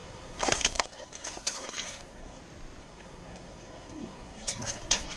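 Scuffing and rustling of grass as a person steps over rocks at the water's edge, with a few sharp clicks, in two clusters: about half a second to two seconds in, and again near the end. A steady rushing hiss lies underneath.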